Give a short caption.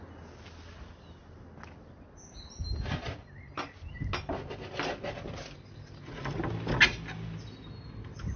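Small birds chirping in short calls, with a low steady background hum and several louder bursts of noise in between.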